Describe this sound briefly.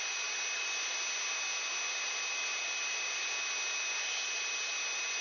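Belt sander running steadily, sanding roughly shaped wooden gaff jaws smooth: an even abrasive hiss with a steady high motor whine.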